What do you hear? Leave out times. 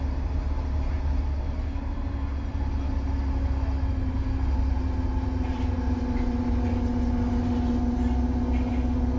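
Optare MetroCity single-deck bus under way.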